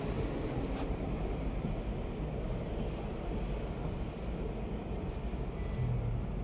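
Steady rumbling noise aboard a Hong Kong double-decker tram, with a single sharp click about a second in.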